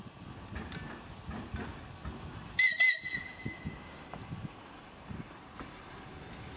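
ER2K electric train pulling away slowly, its wheels knocking irregularly over the rail joints. About two and a half seconds in come two short, high toots of its signal whistle.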